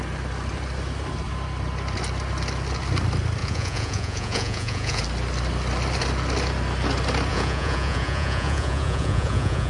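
Motorcycle engine running steadily at low road speed along a dirt track, with tyres crunching over gravel and dirt; a gritty, crackling patch comes between about one and a half and four and a half seconds in.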